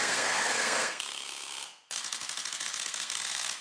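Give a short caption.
Rapid full-auto fire from an electric gel blaster, its motor and gearbox cycling fast. It comes as about five bursts that start and cut off abruptly.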